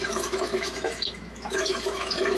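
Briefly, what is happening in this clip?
Melted candle wax running in a thin stream from a wax melter's spigot into a metal pouring pitcher, with small drips.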